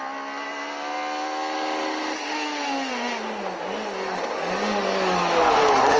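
Rally car engine at full throttle as the car approaches, getting louder as it comes near. The pitch climbs and drops sharply about two and a half seconds in, and again near the end, where the sound is loudest and harshest as the car arrives close.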